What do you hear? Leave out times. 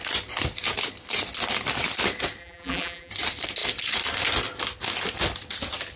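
Clear plastic bag crinkling and rustling in bursts as a roll of chart tape is worked out of it.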